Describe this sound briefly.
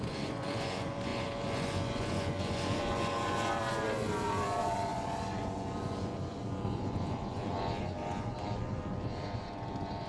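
Radio-controlled aerobatic airplanes flying, their motors and propellers running with the pitch rising and falling again and again as they are flown through 3D aerobatics.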